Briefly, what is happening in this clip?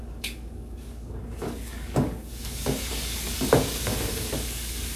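Stainless steel mesh grill rack clinking and knocking against a stainless steel mixing bowl as it is turned over with tongs in baking-soda water to lift off grease: several short metallic knocks spread through, over a steady hiss.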